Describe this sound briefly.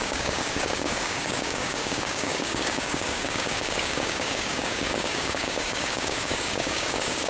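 Steady rain falling on wet leaf litter, a dense patter of drops.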